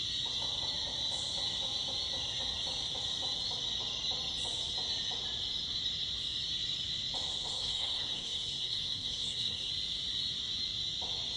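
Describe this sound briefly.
Steady, high-pitched chorus of crickets and cicadas in tropical forest.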